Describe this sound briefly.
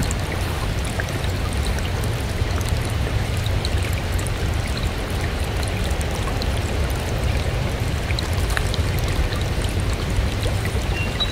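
Small stream running steadily over stones and debris as it refills after a blockage upstream was cleared.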